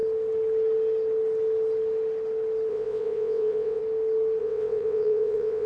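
A frosted crystal singing bowl played by circling a mallet around its rim, giving one sustained pure tone a little under 500 Hz that swells gently in loudness.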